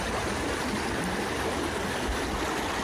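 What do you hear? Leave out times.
Shallow stream running steadily over rocks, with a few low rumbles.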